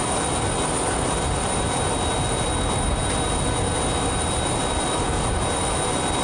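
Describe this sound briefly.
Jet aircraft turbine running steadily: a constant roar with an unchanging high-pitched whine over it.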